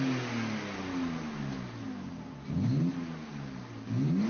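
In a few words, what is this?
car exhaust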